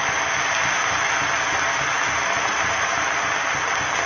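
Noodles and vegetables sizzling steadily in a hot metal kadhai, with a few faint clicks from the pan.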